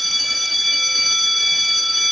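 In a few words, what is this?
school bell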